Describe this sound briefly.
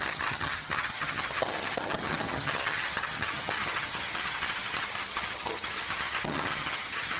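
Firecrackers and fireworks going off thick and fast: continuous crackling with many sharp pops.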